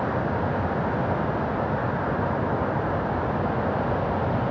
Kinsealy, Vent des de l Interior
Wind from Inside